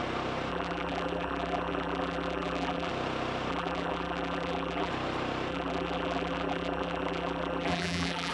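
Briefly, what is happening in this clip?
Corded circular saw cutting through a corrugated metal roof panel to make the opening for a wood stove's chimney pipe, a steady high scraping run.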